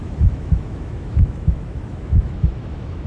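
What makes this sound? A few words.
thumping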